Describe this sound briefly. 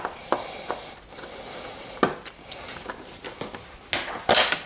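Small clicks and taps of plastic twist-lock fasteners and a motorcycle fairing being worked loose.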